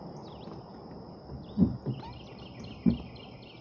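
Riverside insects droning steadily, with birds chirping and one bird giving a quick run of falling notes in the second half. Three dull low thumps about two seconds in, twice close together and once more a second later, are the loudest sounds.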